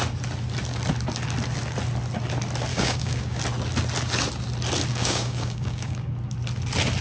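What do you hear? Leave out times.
A plastic poly mailer bag being torn open and crumpled by hand: an irregular run of crinkles, crackles and rustles.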